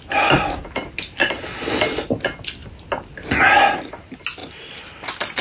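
Close-up eating sounds: chewing and mouth noises, with scattered light clicks of utensils against dishes.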